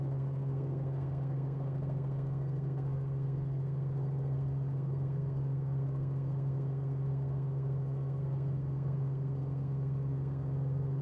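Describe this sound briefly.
Helicopter's engine and rotors running at a steady pitch during a landing approach, a constant low hum with no change in speed.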